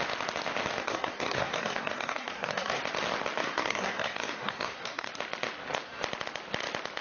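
A string of red paper firecrackers going off in a rapid, continuous crackle of sharp bangs, thinning out a little toward the end.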